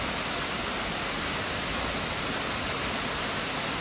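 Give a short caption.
Waterfall pouring over a rock cliff into a gorge: a steady, even rush of falling water.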